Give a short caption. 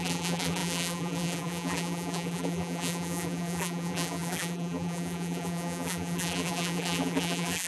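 A ferret digging in a plastic tub of long-grain rice: grains rustling and scattering, with frequent sharp ticks and clicks.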